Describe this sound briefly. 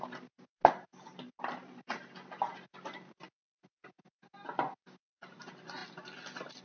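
Cardboard trading-card box and foil-wrapped pack being handled: irregular rustling and scraping as the box is opened and the pack taken out.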